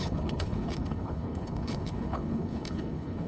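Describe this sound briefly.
Scattered sharp metallic clicks and clinks of a screwdriver and worm-gear hose clamps being worked on a copper pipe, over a steady low rumble.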